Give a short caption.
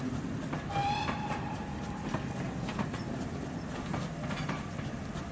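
Passenger train carriages rolling past, a steady rumble with repeated clickety-clack of the wheels over rail joints.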